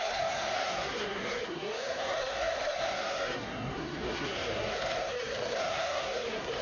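Diatone Crusader FPV racing quadcopter's motors and propellers whining up close, the pitch rising and falling with the throttle: two short dips about one and a half and three and a half seconds in, then a climb near the end.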